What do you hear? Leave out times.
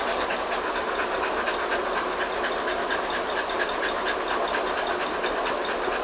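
Small dog panting fast and steadily over a constant hiss.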